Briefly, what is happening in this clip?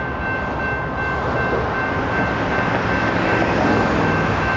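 Railroad crossing warning bell ringing steadily while the crossing lights flash, over the loud rumble of a train passing through the crossing.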